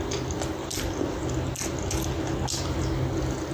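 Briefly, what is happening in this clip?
Close-miked eating of chicken in thick gravy with the hands: chewing, lip smacks and sucking gravy off the fingers, with many short wet clicks. A steady low hum runs underneath.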